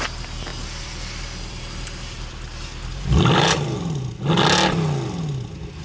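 Jaguar X-Type's 2.5-litre V6 engine idling, then revved in three quick throttle blips from about halfway, each rising sharply and falling back toward idle, the last at the very end.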